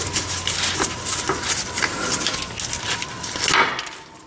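Light scratching and small clicks of a screwdriver tip prying the old O-ring off a speedometer driven-gear housing, with one sharper click a little before the end.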